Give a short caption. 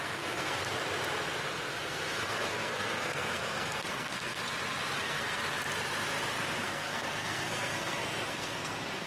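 Toyota 4Runner driving slowly along a rough dirt and rock trail: engine running low with tyre and trail noise, and a few sharp clicks as stones or debris are hit.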